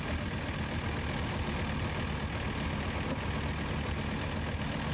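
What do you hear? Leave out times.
Nuffield 4/65 tractor's four-cylinder diesel engine working under load as it pulls the sled.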